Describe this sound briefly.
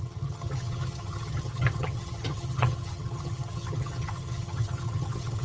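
Onion, garlic and carrots sizzling in a non-stick frying pan, with frequent short clicks and scrapes as a wooden spatula stirs them, over a low steady hum.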